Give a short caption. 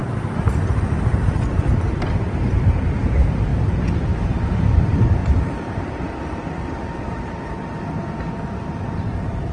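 Steady city street traffic noise.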